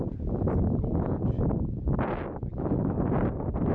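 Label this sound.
wind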